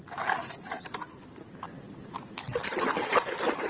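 A few knocks of plastic toys against each other in a plastic basket as one is picked out. From about two and a half seconds in, water splashes and sloshes as a toy is swished through muddy water.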